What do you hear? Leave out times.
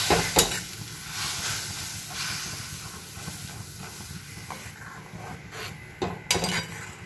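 Hot milk poured into a hot karai of ghee-fried vermicelli.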